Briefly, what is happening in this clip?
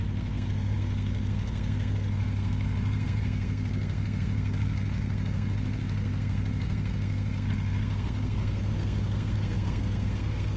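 2016 Aprilia Tuono V4 1100 Factory's 65-degree V4 engine idling steadily.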